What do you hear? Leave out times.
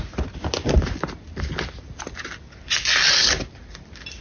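Paper being handled: pages of a spiral-bound notebook turned and paper sticker sheets shuffled, in short rustles and clicks.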